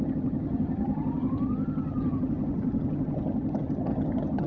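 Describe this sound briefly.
2022 Yamaha Ténéré 700's 689 cc parallel-twin engine running steadily through a Dominator GP1 aftermarket exhaust, its exhaust pulses even and unchanging.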